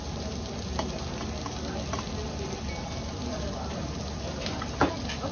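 Meat sizzling steadily on a tabletop Korean BBQ grill pan, with a few light clinks of metal chopsticks on small steel dishes, the loudest a sharp clink about four and a half seconds in.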